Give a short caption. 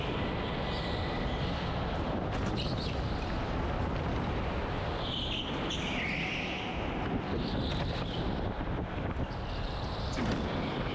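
Onboard sound of an indoor rental go-kart at racing speed: a steady rush of wind and kart noise, with a higher hiss or squeal swelling and fading several times through the lap.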